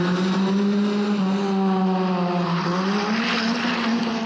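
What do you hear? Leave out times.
Suzuki Swift rally car's engine revving hard, its pitch climbing and dropping again and again through gear changes and corners, with tyres squealing as the car slides around the course.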